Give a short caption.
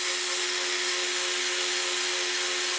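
Metal lathe running with a high-speed-steel boring bar taking a slow cut inside a cast-iron backplate.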